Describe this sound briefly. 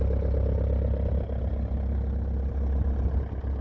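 2005 Bobcat T300 tracked skid steer's diesel engine running.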